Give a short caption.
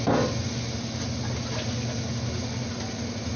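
Sliced onion and ginger sizzling in a stainless steel wok, with a steady hiss and a few sharp clinks against the pan.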